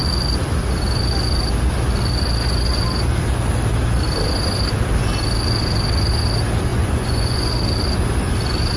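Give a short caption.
An insect calling.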